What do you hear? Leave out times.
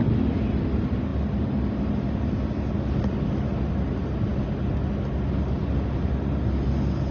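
Car driving on a rain-wet road, heard from inside the cabin: a steady drone of engine and tyre noise, with a few sharp ticks scattered through it.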